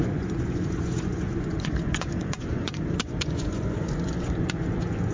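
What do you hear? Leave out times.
Wet mud squelching and slapping as hands pat and smooth it into shape, many short wet smacks.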